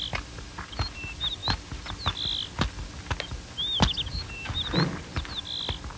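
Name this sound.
songbird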